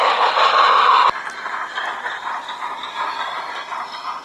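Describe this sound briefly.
Garden-railway model steam locomotive and its ballast hopper wagons rolling along the track, a steady rattling rumble of wheels on rail.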